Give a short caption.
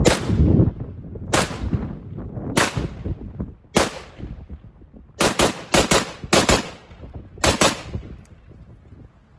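Rifle shots from a retro M16A1-style AR-15 in 5.56 mm, each one a sharp crack with a short echo.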